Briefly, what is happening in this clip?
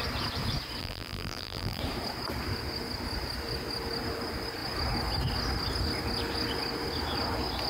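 Insects chirring steadily in a high, fast-pulsing tone, with wind gusting on the microphone.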